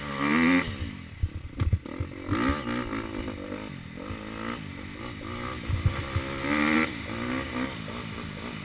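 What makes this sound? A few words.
dirt bike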